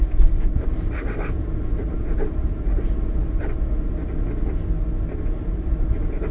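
A Jinhao 100 Centennial fountain pen's medium steel nib writing on lined notebook paper: short, irregular scratching strokes of handwriting.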